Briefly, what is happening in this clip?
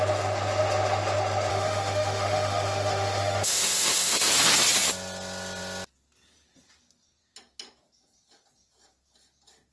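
Small metal lathe running under power.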